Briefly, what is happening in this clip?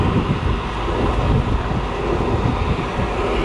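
Wind rumbling on the microphone over a steady engine hum, as of passing vehicles or boats.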